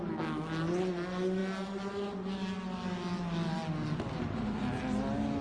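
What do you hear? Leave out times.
Historic rally car's engine revving hard, its pitch rising and falling with the throttle.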